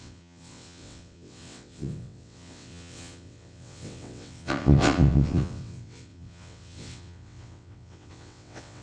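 Toilet cubicle door being pushed open: a knock about one and a half seconds in, then a louder thud and rattle lasting about a second halfway through, and a sharp click near the end.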